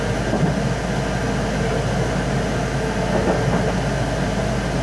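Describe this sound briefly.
Keihan electric train running along the line, heard from inside the carriage.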